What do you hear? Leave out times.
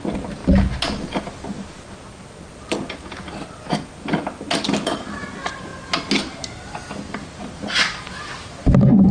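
Clicks, taps and scrapes of a screwdriver and a switch's metal mounting strap against a steel electrical box as the switch is pushed in and its screws are driven.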